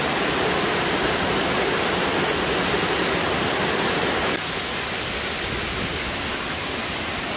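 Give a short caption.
Steady rush of a mountain waterfall and stream cascading over rocks.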